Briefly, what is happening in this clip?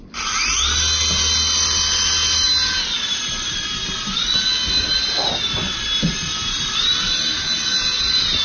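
Small electric motor and spinning rotor blades of a Marvel Black Panther levitating flying toy, a high buzzing whine whose pitch steps up and down as the motor speeds up and slows.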